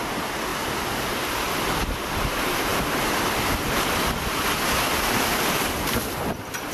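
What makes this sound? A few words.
river rapids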